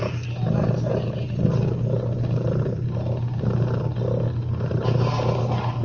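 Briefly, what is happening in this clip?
Nursing mother cat purring steadily, with even, repeating pulses as she purrs.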